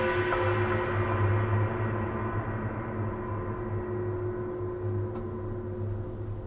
Havnevej, Struer, Danmark - Using an old empty oil tank as an instrument to create sounds
Using an empty oil tank as an instrument to create sounds. Throwing metal parts into the tank, knocking on sides etc. The tanks/silos are situated at the old industrial part of Struer harbor. Sound recorded with Zoom H5 recorder.